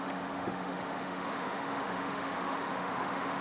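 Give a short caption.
EMD GP40-2 diesel locomotive pulling a short freight train away.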